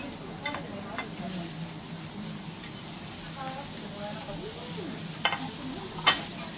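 Wagyu steak and vegetables sizzling on a hot teppanyaki steel griddle, with sharp metallic clicks of the chef's spatula and knife against the plate, the two loudest near the end.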